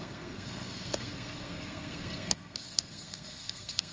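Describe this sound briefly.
Steady low hum of a boat's engine running.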